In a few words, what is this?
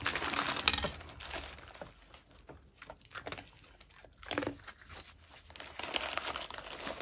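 snack bag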